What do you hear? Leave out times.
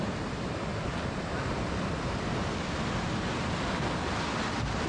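Sea surf breaking and washing in over shoreline rocks.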